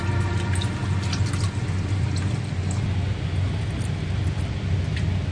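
Used engine oil draining from an oil-pan drain hole into a collecting tray during an oil change: a thin stream trickling and splashing, with scattered separate drips.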